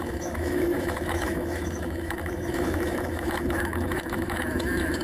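Mountain bike riding over a dirt trail: a steady rumbling noise of tyres and riding, with scattered clicks and rattles from the bike over bumps.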